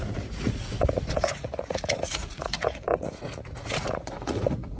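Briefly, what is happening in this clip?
Irregular scratching, scrabbling and tapping of a young raccoon's claws on window glass as it climbs.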